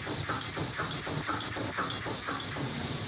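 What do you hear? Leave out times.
Pneumatic wire-mesh welding machine running: a steady hiss of compressed air over a rapid, continuous clatter of clicks and knocks from its air cylinders and welding heads.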